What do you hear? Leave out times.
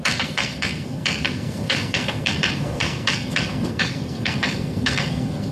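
Chalk writing on a blackboard.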